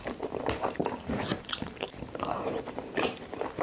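Close-miked chewing and biting of lechon paksiw (roast pork stewed in a vinegar sauce), eaten by hand: irregular sharp wet mouth clicks and short crackles as the meat is torn and chewed.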